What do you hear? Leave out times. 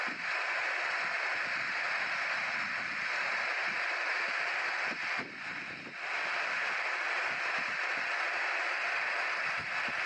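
Steady jet engine noise with a thin high whine from the taxiing Boeing 737-800's CFM56 turbofans.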